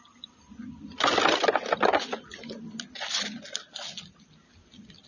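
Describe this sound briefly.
Water splashing and sloshing in a plastic tub, with a few crunches, as cut sugarcane setts are handled and dipped in seed-treatment solution.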